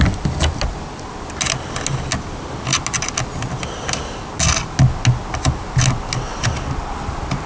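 Scattered light clicks and taps from hard parts and hand tools being handled, irregular and unevenly spaced, with a sharper knock a little under four and a half seconds in.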